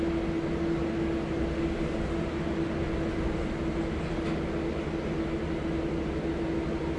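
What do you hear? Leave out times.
Scania L94UB single-deck bus heard from inside the saloon while under way: a steady engine and road rumble with a whine from the drivetrain.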